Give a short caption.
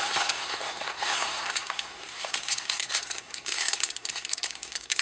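Thin clear plastic wrapper crinkling and tearing as hands work at it, in uneven spells of crackling with short pauses.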